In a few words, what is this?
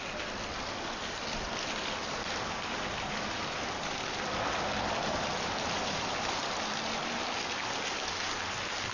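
water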